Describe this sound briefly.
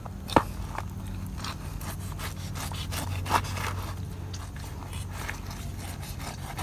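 Knife slicing and scraping through the charred skin and soft flesh of a roasted pineapple, with a few sharp clicks scattered through.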